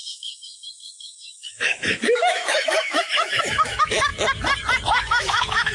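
A quick, high rattling ticking for about two seconds, then a sly snickering laugh: a rapid run of short "heh-heh" notes, about five a second.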